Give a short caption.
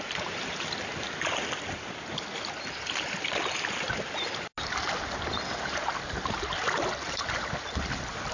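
Kayak paddle strokes in shallow lake water.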